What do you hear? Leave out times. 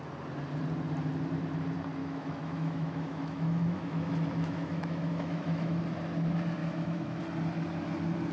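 Bluefin Boats Inferno 33 powerboat running at high speed, a steady engine drone over the rush of water.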